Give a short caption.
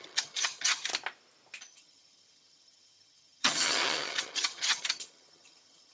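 Ruger American Ranch bolt-action rifle in 300 AAC Blackout fired unsuppressed with 220-grain subsonic rounds.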